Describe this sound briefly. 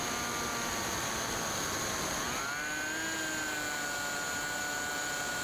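Bixler 2 RC plane's brushless electric motor (NTM 35-30A 1400kv) and 9x6 propeller whining in flight, heard on board over rushing air.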